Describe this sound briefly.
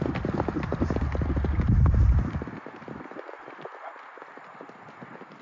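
Rapid hoofbeats of two ridden horses on grass.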